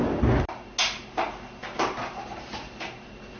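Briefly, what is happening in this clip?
A white ceramic gratin dish and a glass jar handled on a table: a rustle.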